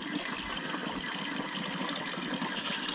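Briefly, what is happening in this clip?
Steady rush of running water, an even flow with no breaks, over a constant high-pitched hiss.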